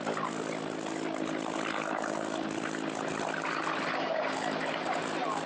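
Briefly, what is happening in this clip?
Helicopter hovering, a steady engine and rotor drone, over the noise of heavy surf.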